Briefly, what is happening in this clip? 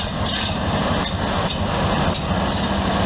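Class 56 and Class 33 diesel locomotives moving slowly past with a coach, their engines running with a steady drone.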